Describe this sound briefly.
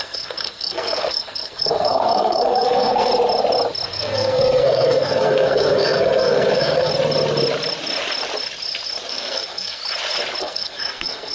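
Night insects chirping in a fast, steady, high-pitched pulse.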